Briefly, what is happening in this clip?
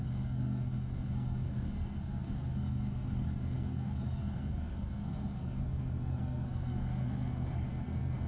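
New Holland TC5070 combine harvester running steadily while cutting and threshing wheat, a continuous low engine and machinery drone.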